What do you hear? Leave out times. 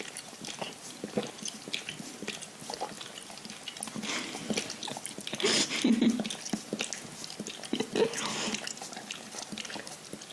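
Weimaraner licking and chewing at toffee stuck to its teeth: a run of soft, wet mouth clicks and lip smacks.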